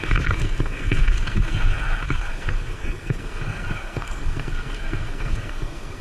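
Downhill mountain bike clattering over a rocky dirt trail: tyres crunching on loose stones, with many sharp knocks and rattles from the bike as it hits bumps at speed.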